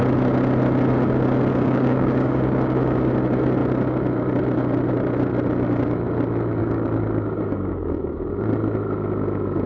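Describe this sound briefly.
Motorcycle engine heard on board while riding, over a rush of wind noise.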